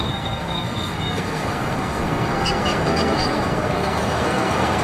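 Road traffic: a vehicle driving past on the road, its noise slowly growing louder, with a few faint short high squeaks around the middle.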